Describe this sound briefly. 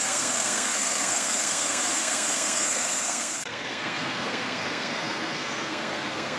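Steady rushing of flowing river water.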